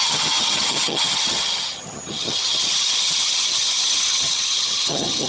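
Anaconda breathing in long hissing breaths: one breath ends about one and a half seconds in, and the next follows at once and fades near the end.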